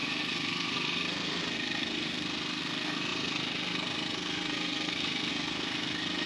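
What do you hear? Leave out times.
Engine of a compact Bobcat machine running steadily at a constant speed while it holds a load on its pallet forks.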